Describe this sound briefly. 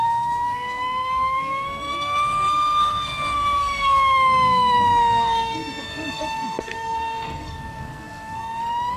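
Electric RC FunJet in flight, its 2600 kV brushless motor and 6.5×5.5 propeller on a 4-cell pack giving a high whine.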